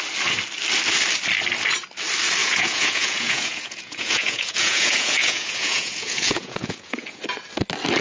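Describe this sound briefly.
Plastic bubble-wrap packaging crinkling and rustling as it is handled and pulled off an LED par light, with scattered small clicks and knocks.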